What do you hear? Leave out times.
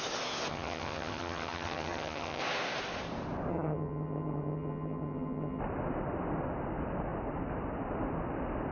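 Tornado winds blowing hard across the microphone, a steady loud rushing roar.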